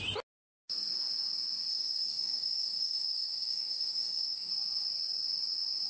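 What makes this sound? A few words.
lemur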